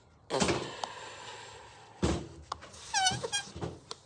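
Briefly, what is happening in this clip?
A white disposable glove being blown up by mouth: a couple of hard puffs of breath into it.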